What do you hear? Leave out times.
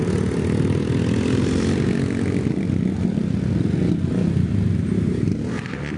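Motorcycles and cars pulling away and passing close by at a street crossing, their engines running with pitch rising and falling.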